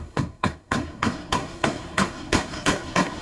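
Mallet striking a pronged leather stitching punch, driving it through the leather into a plastic cutting board: a quick run of about fifteen sharp strikes, several a second, stopping about three seconds in.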